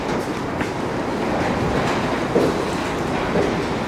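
Steady rumbling noise of strong wind buffeting a steel-clad workshop building.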